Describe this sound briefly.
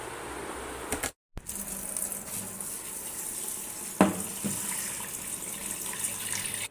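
A kitchen tap running onto rice and dal being rinsed in a bowl in a steel sink.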